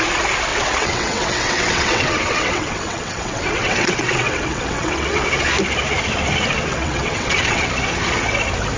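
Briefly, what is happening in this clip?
Shallow creek water trickling over rocks, with the electric motor and gears of a 1/10-scale Traxxas TRX-4 crawler whirring in spurts as it climbs over rock. Occasional sharp clicks and knocks of the truck on stone.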